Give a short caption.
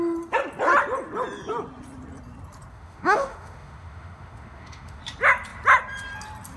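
Dogs barking and yipping.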